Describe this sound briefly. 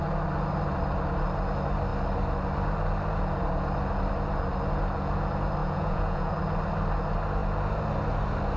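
Multirotor drone's motors and propellers running in flight, a steady hum that holds the same pitch throughout, heard through the camera carried on the drone.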